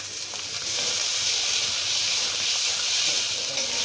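Masala and cherry tomatoes sizzling in hot mustard oil in a steel kadhai: a steady frying hiss that gets a little louder about a second in.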